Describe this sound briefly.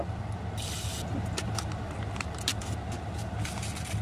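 Food preparation at a kitchen counter over a steady low hum.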